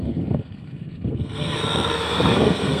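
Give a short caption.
Kubota M6040SU tractor's diesel engine running loud under load as the tractor, bogged in mud, strains to pull a loaded trailer.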